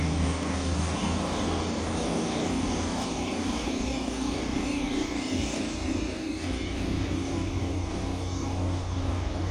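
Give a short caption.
Steady rumble of a vehicle on the move.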